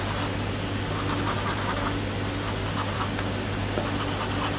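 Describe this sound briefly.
A drawing tool scratching and rubbing on paper in repeated shading strokes, with a few short sharp ticks.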